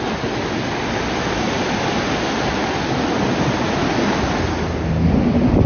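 Ocean surf washing onto the beach in a steady rush, with wind on the microphone. Near the end, a few low thumps from wind buffeting the microphone.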